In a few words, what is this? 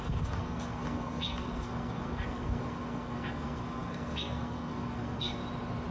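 chirps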